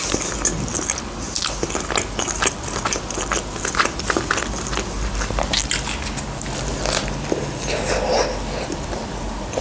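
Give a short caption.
Mouth sounds of a person chewing and biting into a McDonald's Big Mac: a string of short, sharp clicks and smacks.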